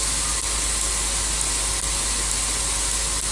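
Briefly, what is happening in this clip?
Night insects: a steady high-pitched trill over a dense hiss.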